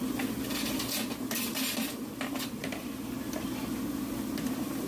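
A freshly added batch of vegetables deep-frying in a large wok of hot oil, bubbling and sizzling steadily. A cluster of sharp clicks and clatters comes between about one and two seconds in, with a few single clicks after.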